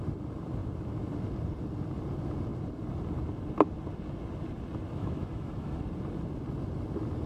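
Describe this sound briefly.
Steady rush of airflow over a hang glider in flight, buffeting the microphone.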